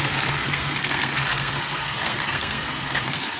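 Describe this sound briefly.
Model trains running on the layout's track.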